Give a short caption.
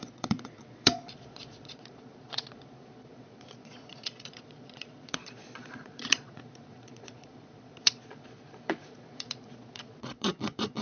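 Small hacksaw cutting into a black plastic Trackmaster toy-train chassis with quick back-and-forth rasping strokes.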